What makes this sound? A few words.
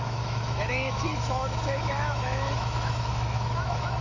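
combine engine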